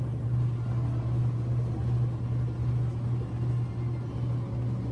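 Mold-A-Rama wax-molding machine running through its cycle: a loud, steady low motor hum with a slight pulsing, as the two mold halves part to release a freshly molded red wax pumpkin.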